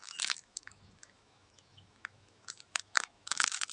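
Scattered light clicks and crackles from the plastic windscreen-repair bridge and its resin chamber being handled and seated against the glass, in a small cluster about half a second in and a busier run near the end.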